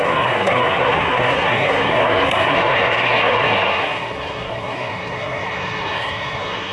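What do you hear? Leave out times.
Antonov An-124's four Progress D-18T turbofan engines at takeoff power, a loud steady jet rush as the aircraft lifts off and climbs.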